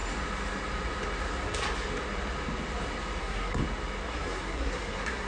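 Cordless drill motor running steadily as a hole saw is fed down through a plunge drilling guide into a flat sheet, with a couple of light clicks.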